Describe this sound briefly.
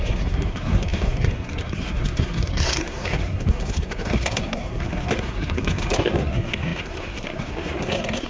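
Mountain bike rolling down a rough dirt and gravel track: the tyres crunch over stones and the bike rattles on the bumps, over a low rumble of wind on the microphone.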